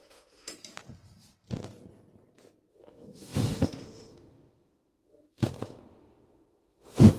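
A metal wire skimmer knocking against a steel pot of hot water as boiled gujia are lifted out: a few separate knocks, the loudest near the end, with a longer wash of water splashing about halfway.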